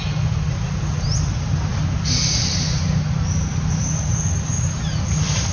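Outdoor ambience: a steady low rumble, with thin, high bird chirps and whistles above it. A brief hiss comes about two seconds in, and a run of repeated high whistles follows in the second half.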